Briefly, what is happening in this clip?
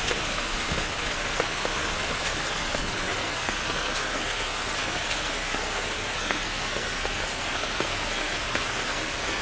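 Steady rain falling.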